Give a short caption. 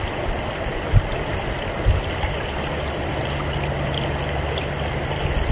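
Muddy flash-flood water rushing across a valley floor, heard faintly as a steady wash with a low rumble and a few soft low bumps.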